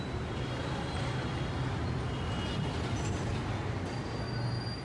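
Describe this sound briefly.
Steady background rumble of vehicle noise with a low hum, and a few faint high-pitched tones and light clicks over it.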